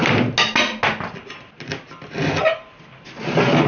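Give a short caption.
Table saw blade spinning down after being switched off.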